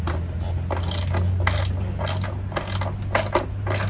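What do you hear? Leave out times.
Small ratcheting wrench tightening a battery cable terminal nut.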